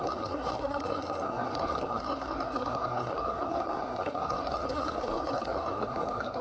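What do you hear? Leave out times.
Yamaha XJ6 motorcycle's 600 cc inline-four engine running steadily at low road speed, heard from a camera mounted on the bike, mixed with wind and road noise.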